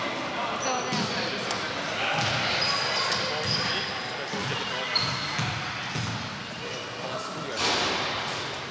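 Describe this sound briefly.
Basketball dribbled on a hardwood gym floor, with repeated bounces echoing in the large hall while voices call out over the play.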